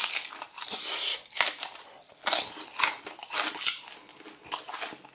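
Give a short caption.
Crispy fried chicken being bitten and chewed: a dense, continuous run of crackling crunches.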